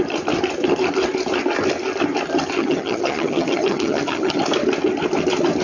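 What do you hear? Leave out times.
Wooden hand churner (madhani) spun rapidly in a steel pot of yogurt, mango and ice, churning lassi.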